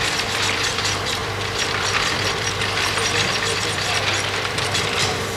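Print-shop mechanical clatter: many light, irregular clicks over a steady low hum.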